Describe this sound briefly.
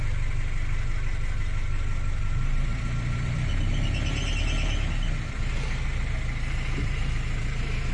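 Broom DC 30's inboard engine idling steadily.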